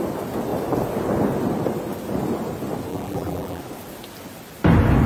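Thunderstorm: thunder rumbling with rain, fading gradually over several seconds, then a sudden loud return of the rumble near the end.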